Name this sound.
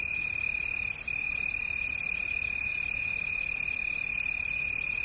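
cricket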